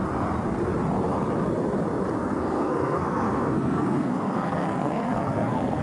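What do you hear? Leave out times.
Fighter jet in flight: the steady, dense rushing noise of its jet engines.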